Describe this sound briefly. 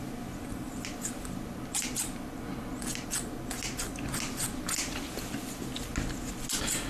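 Hair-cutting scissors snipping close to the microphone in quick, irregular runs of sharp clicks.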